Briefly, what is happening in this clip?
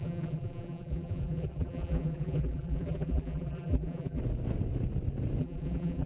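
Touring motorcycle engine running steadily at road speed under wind noise.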